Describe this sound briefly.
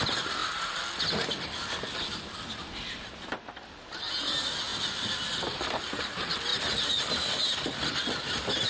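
RC monster trucks racing on dirt: electric motors and gearboxes whining, the pitch wavering up and down with the throttle, over the rush of tyres on the dirt, with a few sharp knocks along the way.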